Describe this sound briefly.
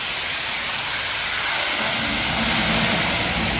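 Road traffic on a rain-soaked street: a steady hiss of tyres on wet tarmac and rain.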